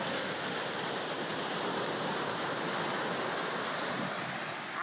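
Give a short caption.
Surf breaking on a beach.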